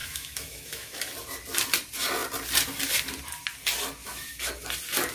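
Scissors cutting out a thin paper sewing pattern: an irregular run of crisp snips and paper rustling.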